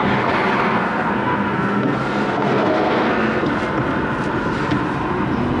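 Car driving on a city street: steady engine and road noise heard from inside the car, swelling a little as traffic passes.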